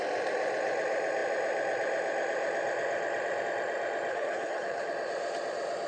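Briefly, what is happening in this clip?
Radio-controlled model bulldozer working a gravel pile, giving a steady engine-like drone.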